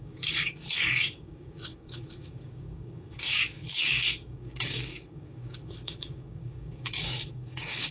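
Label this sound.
spoon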